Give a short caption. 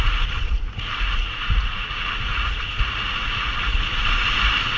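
Wind rushing loudly over a helmet-mounted action camera, with the low rumble of a mountain bike's knobbly tyres rolling fast over grass and dirt trail.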